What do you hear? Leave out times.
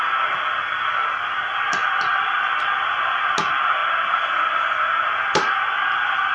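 Lock pick working the pins of a brass pin-tumbler cylinder lock held under tension.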